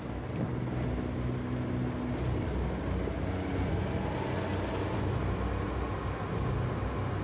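Vehicle engine running, heard as a steady low rumble.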